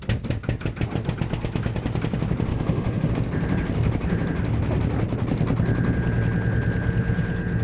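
Tractor engine starting and running with a fast, even knock. A horn sounds twice briefly in the middle, then is held for about two seconds near the end.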